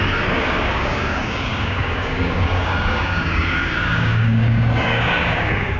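City street traffic: cars driving past, with tyre and engine noise that swells and fades as each one goes by, loudest near the end.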